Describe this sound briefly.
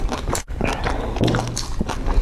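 Close-miked biting and chewing of soft cheese-filled buns topped with meat floss and seaweed: a dense, irregular run of mouth clicks and smacks.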